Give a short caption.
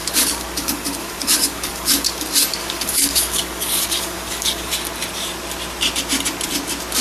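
Abrasive cloth strip worked shoeshine-style around a steel gun barrel: quick, uneven rubbing strokes one after another, cleaning up the metal around freshly soldered tenons.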